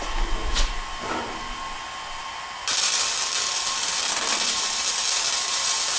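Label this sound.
welder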